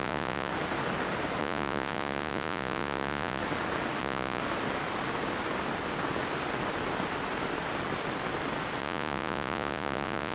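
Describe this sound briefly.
Heavy rain falling on wet brick paving and puddles, a steady even hiss.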